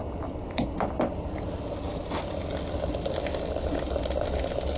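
Three quick clicks about a second in as the battery connector is plugged in and switched on, then a homemade smoke generator's heating element starts to sizzle faintly in its smoke fluid, the crackle slowly growing as the element heats up.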